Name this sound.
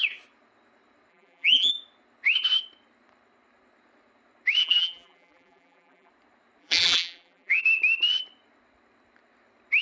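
parakeet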